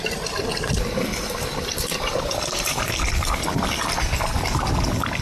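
Wood fire crackling in the firebox of an EcoZoom rocket stove: a low steady hiss with scattered pops and snaps, the sharpest about half a second in and again about one and a half seconds in.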